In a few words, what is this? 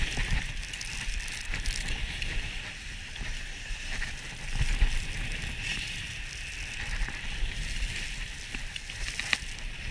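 skis on snow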